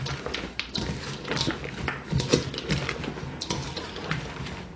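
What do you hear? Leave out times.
Wooden spoon stirring crushed-saltine stuffing mix in a stainless steel mixing bowl: irregular scrapes and light clicks of the spoon and cracker pieces against the metal.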